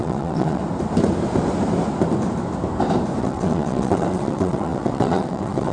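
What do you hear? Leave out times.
Kintetsu local electric train running, heard from inside the passenger car: a steady rumble of wheels on rail with irregular clacks over rail joints.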